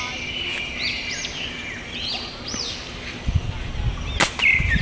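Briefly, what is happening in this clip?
Small birds calling in the trees throughout, in quick runs of short chirps.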